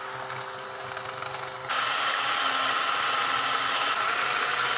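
Electric hand mixer beating eggs and sugar in a glass bowl, its motor running steadily at low speed, then stepped up to a higher speed about two seconds in, becoming louder and higher-pitched.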